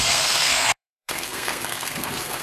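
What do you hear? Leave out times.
Sauce poured into hot oil and fried dried chilies in a frying pan, sizzling loudly the moment it hits.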